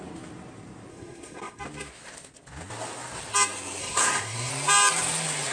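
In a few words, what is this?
car horn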